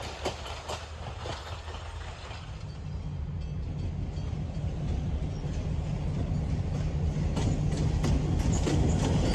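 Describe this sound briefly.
Passenger coaches rolling past on the rails, their wheels clicking steadily over the rail joints, the sound fading as the train draws away.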